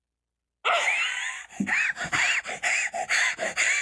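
A boy screaming at the top of his voice, starting about a second in: one long raspy yell, then a string of short high-pitched shrieks, about two a second.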